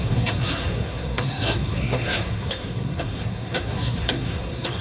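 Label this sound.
spatula on griddle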